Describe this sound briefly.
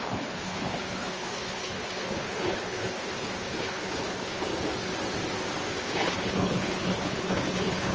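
Pressure washer running, its motor humming steadily under the dense hiss of the high-pressure water jet spraying the car's bodywork.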